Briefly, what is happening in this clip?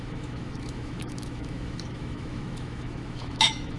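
Boiled snow crab shells clicking and cracking as they are picked apart by hand.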